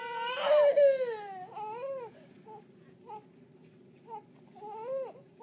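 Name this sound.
crying child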